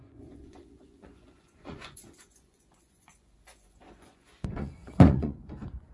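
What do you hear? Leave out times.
A door being pushed open in two long noisy runs.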